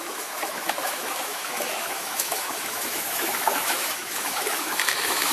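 Water lapping and trickling against the hull of a small paddle boat on a river, a steady wash of small splashes and drips.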